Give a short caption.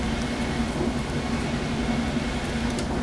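Steady mechanical hum with a low tone.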